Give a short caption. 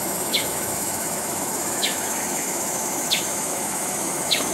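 Steady high-pitched insect chorus in summer greenery.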